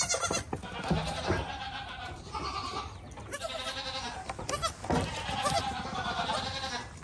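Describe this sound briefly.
Several goat kids bleating, their calls overlapping one another.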